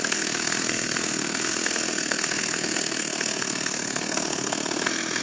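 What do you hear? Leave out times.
Stihl 028 Super two-stroke chainsaw idling steadily.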